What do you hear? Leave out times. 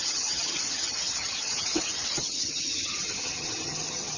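CNC plasma cutting torch cutting steel plate.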